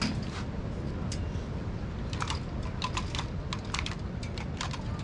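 Crab and wire crab cage giving off irregular sharp clicks and clacks as the catch is handled, about a dozen in all and bunched after the two-second mark, over a steady low rumble.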